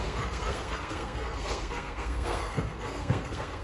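A Ridgeback-mix dog panting.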